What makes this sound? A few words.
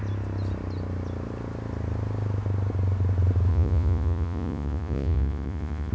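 engine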